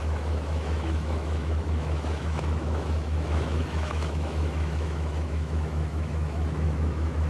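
Motorboat under way at speed: the wake rushing and churning along the hull over a steady low drone.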